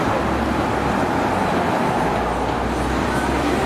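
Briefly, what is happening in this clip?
City street traffic with a heavy vehicle's engine running low and steady.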